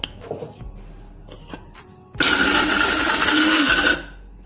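Electric grinder with a steel jar pulsed to coarsely chop almonds and walnuts. A few light clicks as the jar is handled, then the motor runs with a whine for under two seconds, stops, and starts again near the end.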